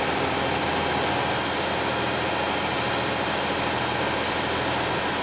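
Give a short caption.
Heavy engine of a fire-brigade turntable ladder truck running steadily, a deep even drone.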